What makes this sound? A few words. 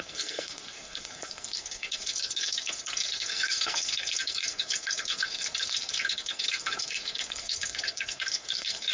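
frying oil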